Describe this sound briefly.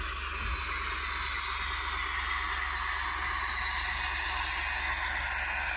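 Fleischmann N-gauge RZD M62 model diesel locomotive and its freight wagons running past: the rolling of small wheels on the track mixed with the locomotive's sound-decoder engine sound.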